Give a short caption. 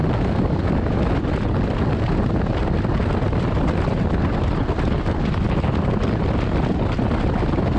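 Steady wind rush on the microphone from a Can-Am Ryker Rally three-wheeled motorcycle cruising at highway speed, with its engine and road noise blended underneath.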